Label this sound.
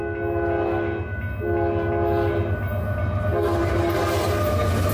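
train horn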